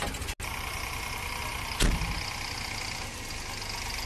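Farm tractor diesel engine running steadily while hauling a loaded trolley over rough dirt, with one loud thump about two seconds in.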